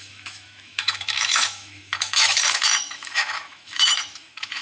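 Small steel parts, bolts and tools, clinking and jingling against each other in a few quick bursts with a bright metallic ring: about a second in, again for nearly a second from about two seconds, and once more near four seconds.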